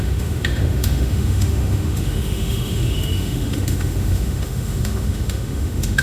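A few light, scattered clicks of a fork and chopsticks against a plate as an omelette is cut and eaten, over a steady low background hum.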